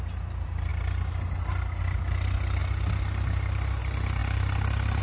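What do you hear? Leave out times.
Swaraj 855 FE tractor's three-cylinder diesel engine running steadily as it pulls a loaded trolley.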